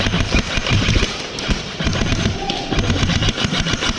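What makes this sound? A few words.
airsoft gun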